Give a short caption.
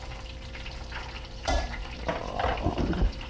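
Breaded brook trout frying in oil, a steady crackling sizzle.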